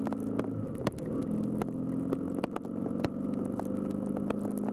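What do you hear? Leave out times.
Motorcycle engine running under load on a climb, its pitch stepping up and down with throttle and gear changes. Frequent sharp ticks of sleet striking the camera and a low wind rumble run underneath.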